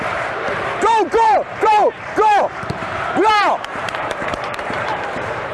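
A man shouting in Swedish: four short calls of 'Gå!' in quick succession, then a longer 'Bra!', over steady stadium background noise.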